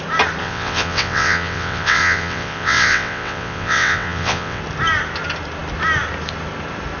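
A bird calling over and over, one short call about every second, seven calls in all, falling silent about six seconds in.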